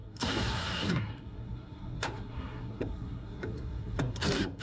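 Cordless impact driver backing sheet-metal screws out of a heat-exchanger bracket in short bursts: one burst of under a second about half a second in and another near the end, over a steady low rumble.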